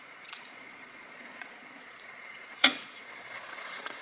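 Wet, squishy mouth sounds of a person chewing saucy stir-fried instant noodles, with faint scattered clicks and one sharp click a little before three seconds in.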